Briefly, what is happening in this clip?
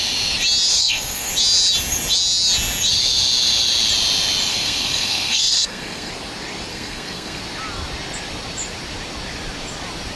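Outdoor ambience.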